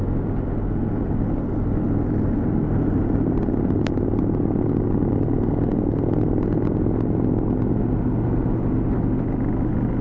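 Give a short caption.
Harley-Davidson Road King's V-twin engine running steadily at highway cruising speed, heard from the rider's seat with wind and road noise mixed in.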